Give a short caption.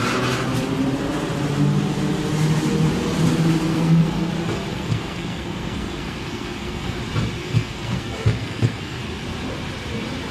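ÖBB class 4020 electric multiple unit pulling out of a station close by.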